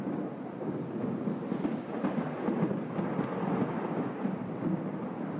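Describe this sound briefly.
Thunder over steady rain.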